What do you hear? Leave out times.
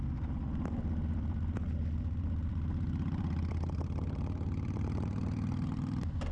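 Honda Fury's V-twin engine, fitted with a Cobra exhaust, running under way at a steady cruise.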